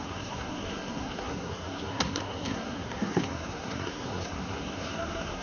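Pot of soup simmering on a gas stove: a steady low bubbling hiss, with a few faint clicks about two and three seconds in.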